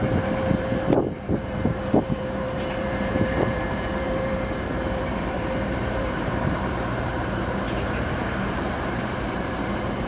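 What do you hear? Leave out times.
Distant low, steady rumble of an old refrigerated cargo ship's diesel engine under way.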